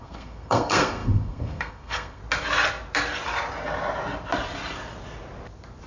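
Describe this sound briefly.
Marking-out tools, a metal square and a spirit level, knocked down and slid on a hardwood slab, with scratchy rubbing between.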